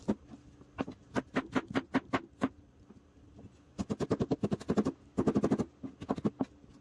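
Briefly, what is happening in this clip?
A knife chopping sheets of fish cake on a cutting board: quick sharp taps in bunches.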